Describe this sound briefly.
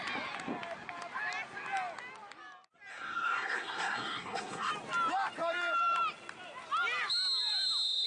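Spectators and coaches shouting over each other on a football sideline.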